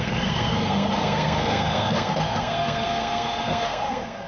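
Cuisinart food processor motor running steadily with its thin slicing disc as butternut squash is pushed down the feed tube. Near the end the motor is switched off and winds down, its pitch falling as it fades.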